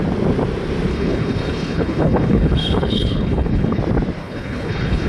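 Heavy wind buffeting the microphone over a steady low rumble, with a brief high double beep about three seconds in.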